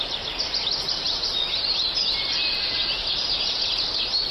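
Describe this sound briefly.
Many small birds chirping and singing together in a dense chorus. The chorus swells and fades in waves over a steady background hiss.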